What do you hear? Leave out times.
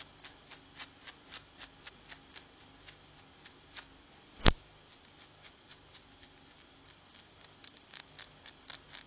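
Long fingernails scratching a cornrow-braided scalp: short, dry scratching strokes that come in quick rhythmic runs now and then.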